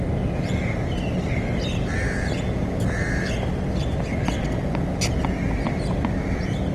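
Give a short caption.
Bird calls, short and often in pairs, over a steady low background rumble, with scattered sharp pops of a tennis ball struck by a racket and bouncing off a practice wall.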